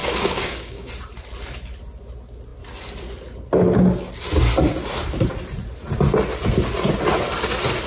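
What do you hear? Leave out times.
Plastic packaging bags crinkling and a cardboard box rustling as vacuum parts are handled and unpacked.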